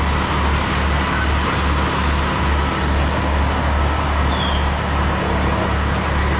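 A large engine running steadily, its low hum throbbing evenly about three times a second.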